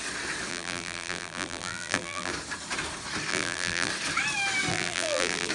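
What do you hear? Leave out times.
Tamiya Mini 4WD cars racing around a multi-lane track: a steady, high-pitched whir from their small electric motors. Short calls from people's voices come in now and then.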